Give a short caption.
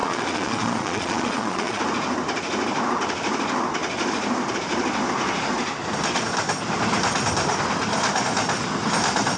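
Passenger train coaches passing close by at speed: a steady rolling rumble with wheels clattering rapidly over the rail joints.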